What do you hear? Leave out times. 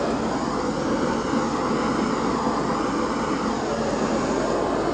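Small handheld torch burning with a steady rushing flame, used to bring up cells in wet acrylic pouring paint.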